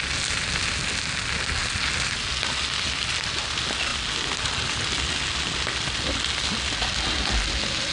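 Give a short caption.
Lamb chops sizzling on a hot iron griddle plate over a wood fire, a steady frying hiss with a few sharp clicks.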